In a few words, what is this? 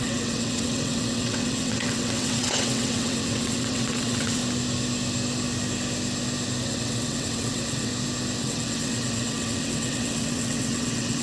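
room hum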